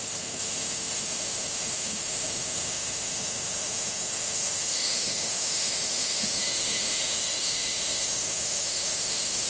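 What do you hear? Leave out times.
Vertical milling machine's end mill cutting a part held in a 3D-printed fixture, over a steady high hiss.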